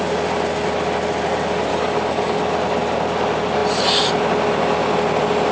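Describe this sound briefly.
Steady interior drone of a 2002 Blue Bird CS transit bus at cruising speed, with its Cummins ISL9 diesel and road noise heard from inside the cabin. A steady whine runs through it, and there are three brief hisses.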